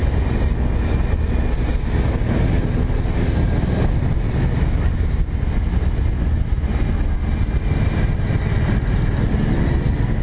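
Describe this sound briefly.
Cruiser motorcycle engine running at road speed, with wind rushing over the microphone.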